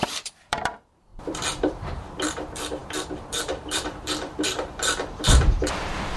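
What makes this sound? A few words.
drill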